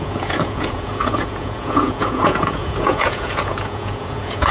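Clear plastic storage boxes of marker pens being handled and set down on a work mat: a scattering of short plastic clicks and knocks, the loudest about three seconds in and just before the end.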